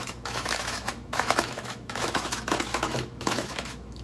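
Aluminium foil crinkling in irregular bursts as a foil-wrapped food packet is opened by hand.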